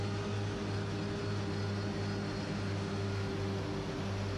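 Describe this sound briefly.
Steady motor hum holding one constant pitch, with no change in speed or load.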